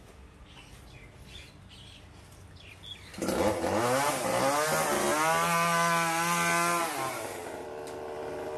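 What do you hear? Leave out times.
Petrol chainsaw revving up and down.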